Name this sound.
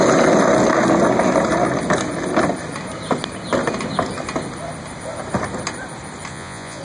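toy car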